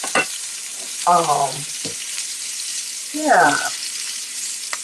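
Peppers sizzling in a frying pan, a soft steady hiss. A light click comes near the start, and a woman makes two short wordless vocal sounds over it.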